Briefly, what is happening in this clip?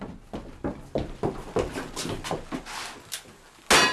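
A fast string of about two dozen black-powder gunshots, each hit on a steel target answered by a short metallic ring. The shots come in quick runs.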